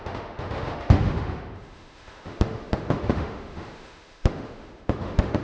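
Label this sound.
firecrackers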